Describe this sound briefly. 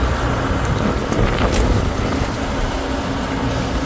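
Wind buffeting the microphone over the low, steady hum of a moored ship's machinery.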